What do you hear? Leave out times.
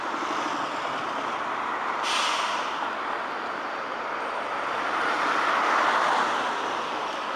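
Busy city road traffic, mainly articulated lorries with cars and vans, pulling away and turning through a junction.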